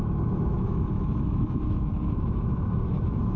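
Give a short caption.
BMW R1250R's boxer-twin engine and stock exhaust running at a steady road speed, heavily mixed with wind rushing over the camera's microphone.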